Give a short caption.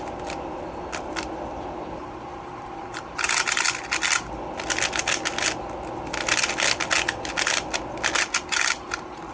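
Plastic 3x3 speed cube being turned fast by hand: rapid clicking of the layers in quick flurries.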